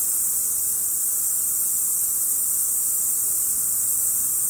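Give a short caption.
A roost of insectivorous bats in a cave: a very constant, dense mass of high-pitched calls and fluttering wings.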